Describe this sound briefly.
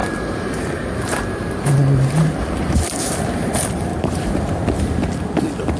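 Footsteps on a dry grass lawn.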